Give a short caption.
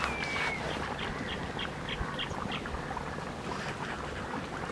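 Lamb curry boiling hard in a large iron kadai: a steady bubbling and simmering hiss.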